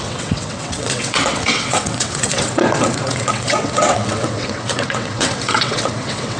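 Ingredients being stirred in a bowl: an irregular run of clinks, taps and scrapes, loudest about three and four seconds in.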